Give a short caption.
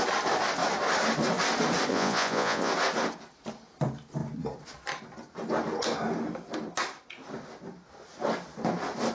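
Coloured drawing sticks rubbed and scraped hard across a large upright painting surface.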